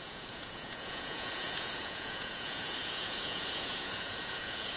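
Steady hiss that swells and fades gently a few times: tyres on a rain-soaked road.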